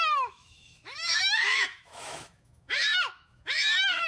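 Domestic cat meowing loudly and repeatedly, about four drawn-out meows each under a second, rising then falling in pitch, one of them harsher than the rest.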